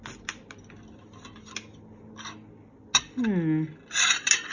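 Light clicks and taps of things being handled on a table, then a quick clatter of a metal spoon against a china plate near the end.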